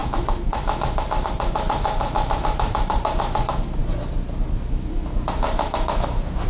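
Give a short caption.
Rapid, evenly spaced clicking and creaking from thin plastic cups rubbing together as liquid resin is poured from one cup into the other.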